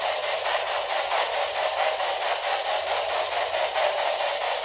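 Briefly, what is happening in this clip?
Steady static hiss, even and unbroken, with a faint rapid flutter in it.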